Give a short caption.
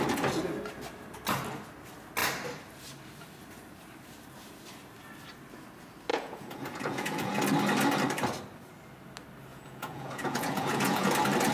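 Hightex 204-102 MD heavy-duty decorative-stitch sewing machine stitching through leather in four short runs, stopping and starting between them. A few sharp clicks fall in the pauses.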